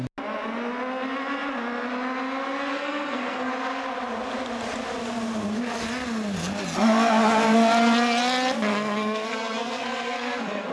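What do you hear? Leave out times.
Rally car engine at full throttle, its pitch climbing and dropping through gear changes.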